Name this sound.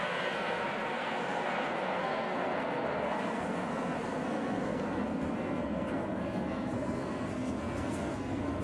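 jet aircraft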